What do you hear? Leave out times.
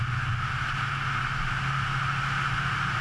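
2013 Scion FR-S's flat-four engine running at a steady cruise, its low note shifting only slightly, under a constant hiss of wind and road noise.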